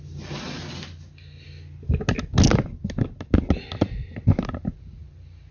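A skillet being handled on a glass-top electric stove: a cluster of sharp knocks and scrapes from about one and a half seconds in, lasting about three seconds, over a steady low hum.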